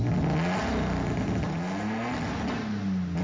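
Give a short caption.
BMW E30's engine and exhaust, the car standing still, blipped repeatedly.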